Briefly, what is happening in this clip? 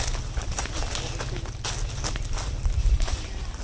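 Footsteps crunching over a thick carpet of dry fallen mango leaves.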